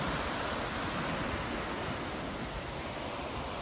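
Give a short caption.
Pacific Ocean surf breaking and washing up the beach.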